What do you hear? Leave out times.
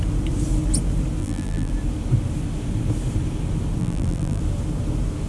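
Steady low rumble of a 2024 Volvo XC40 B3 driving slowly on a wet road, heard inside the cabin: tyre and road noise with engine hum.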